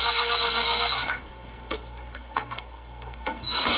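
Cordless drill driving in the screws of a dishwasher's cable strain relief clamp in two short runs. The first steady motor whine lasts about a second and a half at the start, and a shorter run comes near the end, with a few light clicks between.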